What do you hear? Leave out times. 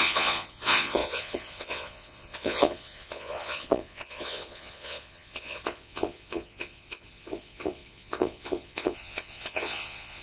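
A metal spoon scraping and clinking against a cooking pan as food is stirred, with a steady sizzle underneath.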